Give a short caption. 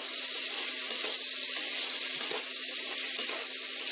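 Chopped onions and tomatoes sizzling in hot oil as they are stirred and sautéed in a pot.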